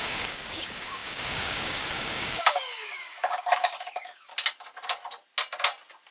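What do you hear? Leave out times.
Plunge router running at full speed, boring a bench-dog hole into the MFT tabletop through the jig: a steady high whine over the cutting noise.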